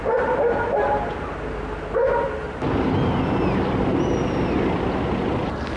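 Mallard ducks quacking: a quick run of three calls, then one more a second or so later. The calls give way to a steady outdoor hiss with faint, thin, high bird chirps.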